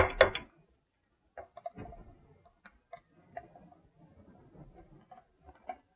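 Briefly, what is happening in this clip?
Snap-ring pliers fitting a snap ring onto an ATV CV axle joint: scattered light metal clicks and taps.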